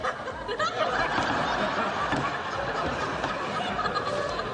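Sitcom studio audience laughing steadily.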